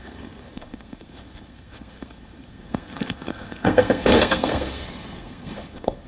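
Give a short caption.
Light clicks of a steel ruler and fingers against model railway track.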